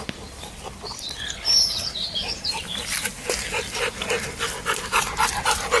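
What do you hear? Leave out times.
Rottweiler panting in quick, soft puffs as it trots close.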